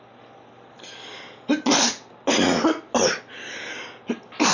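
A person sneezing and coughing into his shirt: after a drawn-in breath about a second in, four short loud fits, with another breath taken in before the last one.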